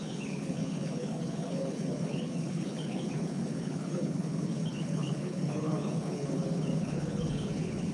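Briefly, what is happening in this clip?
Chickens clucking and small birds chirping in the background.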